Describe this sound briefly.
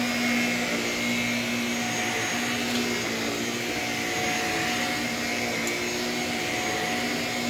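Shark Rocket Apex stick vacuum with a self-cleaning brush-roll head running on carpet.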